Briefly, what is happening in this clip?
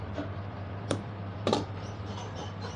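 Large tailor's shears snipping notches into stiff white buckram: about four sharp cuts.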